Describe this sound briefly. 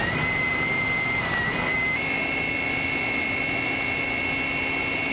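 Food processor motor running steadily, pureeing a thick batch of sweet potato hummus.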